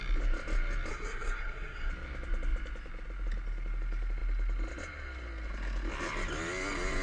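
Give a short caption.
Kawasaki KX65 single-cylinder two-stroke dirt bike engine heard from on the bike.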